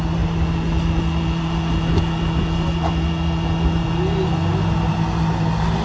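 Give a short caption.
Rock crawler's engine pulling at low revs while it climbs over boulders.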